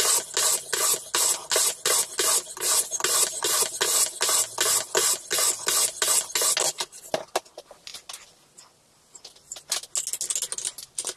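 Whetstone in a rod-guided sharpening jig stroked back and forth along a scissors blade: even scraping strokes, about three a second, that stop about six and a half seconds in with a sharp click. Then faint, scattered handling sounds.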